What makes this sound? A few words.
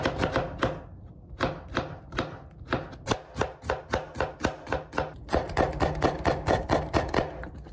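knife chopping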